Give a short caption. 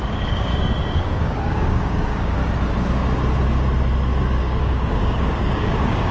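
Motorcycle engine running steadily while riding along a town road, with wind and traffic noise heard from the bike.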